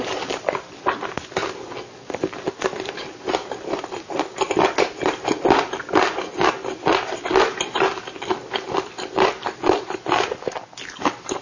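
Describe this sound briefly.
Close-up chewing and biting of chicken, with many small wet mouth clicks and smacks.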